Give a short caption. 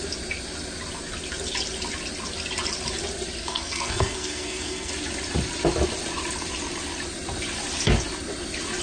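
Kitchen tap running steadily into a sink, with a few clunks of things knocked about in the sink.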